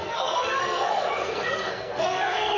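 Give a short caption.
Spectators and coaches in a gymnasium shouting and talking over one another during a wrestling bout, several voices at once.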